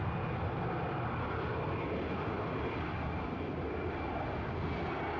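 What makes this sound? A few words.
jet airliner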